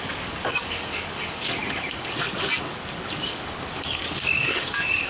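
A few irregular sharp knocks and scrapes of a cleaver cutting beef on a wooden chopping board, the loudest about two and a half seconds in. Birds chirp in the background.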